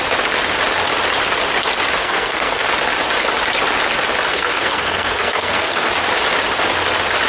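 Rain falling steadily: a dense, even hiss with scattered louder drop ticks. It starts suddenly and begins to fade near the end.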